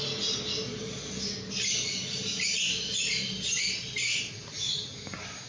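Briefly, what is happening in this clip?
Paintbrush bristles scrubbing dust off a Toshiba Satellite L840 laptop's CPU fan and motherboard.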